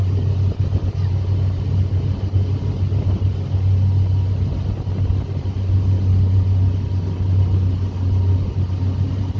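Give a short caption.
A ferry boat's engine running steadily under way, a steady low drone, with a rush of wind and water over it.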